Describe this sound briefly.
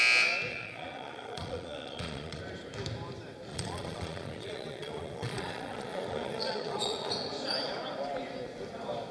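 Basketballs bouncing on a hardwood gym floor, with players' voices echoing in the large hall.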